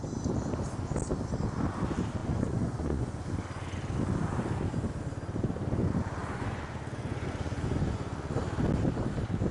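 Motor vehicle travelling along a road, heard from on board: a steady engine and road rumble, with wind noise on the microphone.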